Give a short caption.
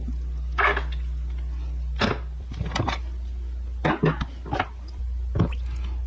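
Metal hand drill parts being dropped into and handled in a plastic tub of rust-remover liquid: a string of small, irregular splashes, drips and clicks against the tub.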